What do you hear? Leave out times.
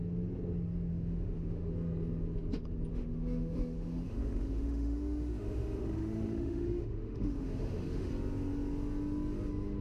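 GM LFX V6 engine in a swapped Mazda MX-5, heard from inside the cabin under hard driving: its pitch climbs with the revs and drops back at each gear change, several times over, with stretches of steadier running between.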